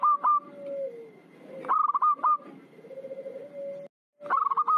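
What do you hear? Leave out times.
Zebra dove (perkutut) lure call.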